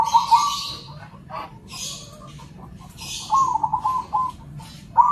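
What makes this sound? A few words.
zebra dove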